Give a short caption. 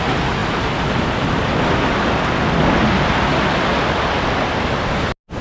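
Shallow river water rushing and splashing over rock ledges at the head of a waterfall, a steady, even rush.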